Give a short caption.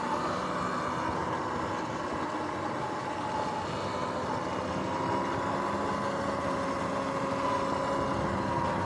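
Sur-Ron X electric dirt bike riding on pavement: the motor and drivetrain whine in two pitches that slowly rise and fall with road speed, over a steady rush of tyre and wind noise.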